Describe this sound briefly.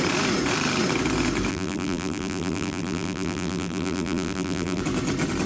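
HL VX-800 scale model V8 petrol engine, fed by a Walbro carburettor, running fast. The revs dip and pick up a few times as the throttle is worked.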